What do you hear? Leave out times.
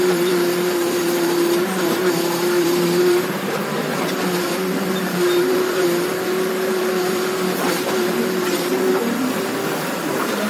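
Case 580 Super R backhoe loader running as its backhoe digs: a steady engine and hydraulic hum that wavers slightly in pitch now and then, with a few faint knocks.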